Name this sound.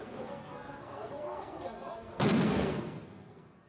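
controlled explosion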